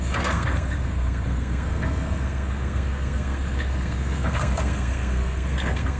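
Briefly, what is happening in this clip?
Caterpillar 320 excavator's diesel engine running steadily while it digs.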